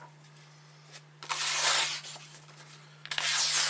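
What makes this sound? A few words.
knife cutting paper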